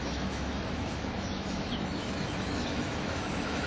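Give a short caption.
A steady engine rumble.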